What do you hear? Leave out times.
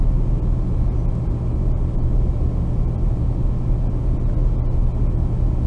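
A steady low rumble with a hum in it, unchanging throughout.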